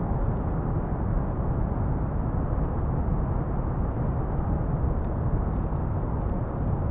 Recorded at the trailhead for the Big Rivers Regional Trail. This spot overlooks the Minnesota River and is under the arrival path for runways 30L and 30R at Minneapolis/St Paul International Airport. Landing planes as well as wildlife and road noise from nearby I-494 can be heard.